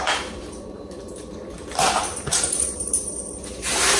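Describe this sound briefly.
A plastic parts bag crinkling in repeated bursts as it is handled, with sharp clicks and clinks of small plastic knobs and bolts for a Sun Joe electric mower's handle being taken out and set down on a hard floor.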